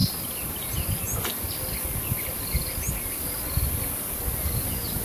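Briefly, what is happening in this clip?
Outdoor wetland ambience: small birds chirping in quick short notes throughout over a steady high hiss.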